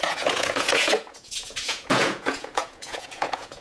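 Cardboard box and packaging being rummaged through by hand: irregular rustling with sharp clicks and light knocks, in bursts with short quieter gaps.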